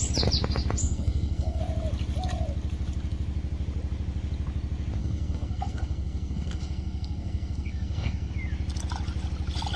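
Shallow water sloshing and trickling as small fish are scooped out of a netted pool with a plastic basket, with a sharp splash near the end. Bird chirps come in about half a second in and again later, over a steady low machine hum.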